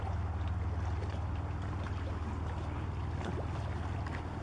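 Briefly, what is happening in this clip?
Steady low drone of a distant motorboat engine, mixed with wind on the microphone.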